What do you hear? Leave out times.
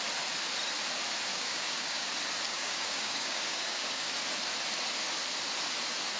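A mountain river rushing over rocks in rapids and a small waterfall: a steady, even rush of water.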